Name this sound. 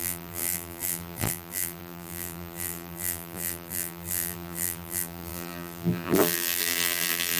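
faucet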